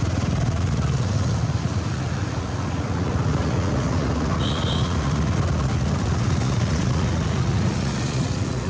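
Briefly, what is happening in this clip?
Steady low rumble of background noise.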